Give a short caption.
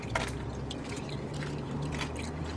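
Black used engine oil draining from the oil pan of a Komatsu 25's four-cylinder engine into a plastic drain pan, a steady trickle with many small splashing ticks.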